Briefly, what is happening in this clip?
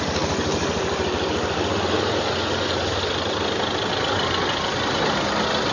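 A vehicle engine idling steadily nearby.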